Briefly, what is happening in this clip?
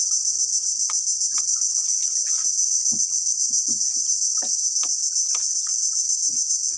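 Loud, steady, high-pitched chorus of insects in the swamp, pulsing rapidly. Under it, scattered splashes, sloshing and snapping from wading through shallow muddy creek water and pushing among fallen branches.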